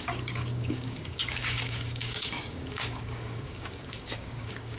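Eating sounds: a foil-wrapped burrito is handled and bitten into, with scattered small clicks and crinkles of foil and mouth, several close together in the middle. A low steady hum runs underneath.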